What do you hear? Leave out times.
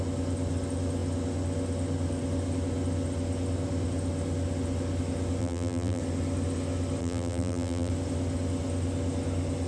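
Diesel engine on a standing passenger train idling steadily with a low, even hum.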